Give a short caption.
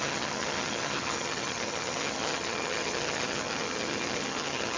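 Dry ice pelletizer running steadily while producing pellets: a continuous machine hum with a few held tones over a broad hiss.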